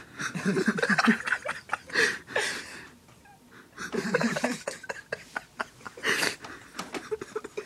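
Hushed giggling and snickering from people, in short breathy bursts every second or two.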